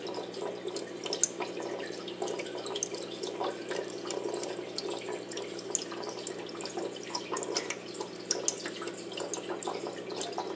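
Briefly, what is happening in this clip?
Aquarium water trickling and splashing, a steady patter of drips and bubbles with a low, even hum beneath.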